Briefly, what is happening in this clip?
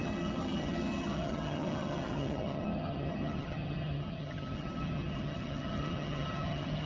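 Steady whine of a parked jet airliner on the apron, several high tones held over a low rumble, with wind buffeting the microphone.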